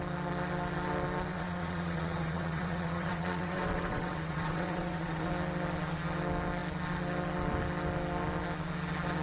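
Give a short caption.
Multicopter's electric motors and propellers droning, heard close up from the on-board camera, the pitch drifting up and down as the throttle changes.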